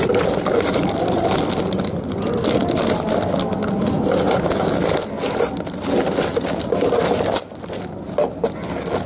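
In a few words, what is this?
plastic wrap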